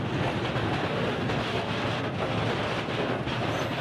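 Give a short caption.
Freight train of bogie tank wagons rolling past close by: a steady rumble of steel wheels on rail, with the clickety-clack of wheelsets crossing a bolted rail joint.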